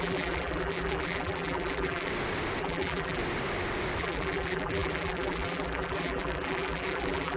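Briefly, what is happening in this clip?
Electric motor and propeller of an FPV model aircraft running steadily in flight, heard from the onboard camera: a constant hum with a fainter whine above it, over heavy wind rush.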